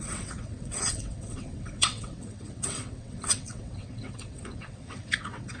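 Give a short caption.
Close-up eating sounds: wet chewing and lip smacking on saucy corn on the cob.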